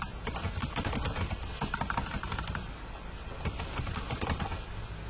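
Typing on a computer keyboard: irregular keystrokes in short runs separated by brief pauses.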